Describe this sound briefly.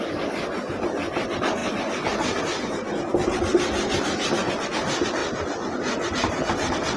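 A cloth wiping marker off a whiteboard, rubbed back and forth in quick continuous strokes.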